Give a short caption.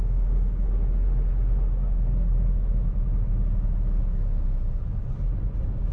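Interior noise of a moving bus: its Hyundai diesel engine running steadily with road rumble.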